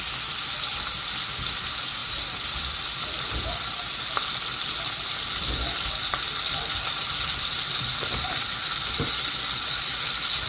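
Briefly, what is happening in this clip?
A whole squirrel frying in hot olive oil in a cast iron skillet: a steady sizzling hiss with a few sharp pops.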